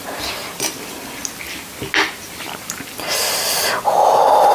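Metal spoon clicking and scraping against a stone mortar while scooping chili dipping sauce: a few light clinks, then a louder, longer rushing sound near the end.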